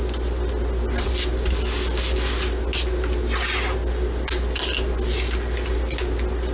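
Washi tape being handled: short rustles and rips as strips are pulled off the roll, torn and pressed down on a clear plastic sheet, with one longer tearing sound about three seconds in. A steady low hum runs underneath.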